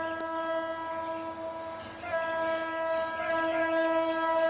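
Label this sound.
train horn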